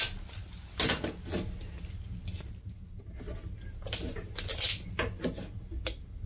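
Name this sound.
orbital sander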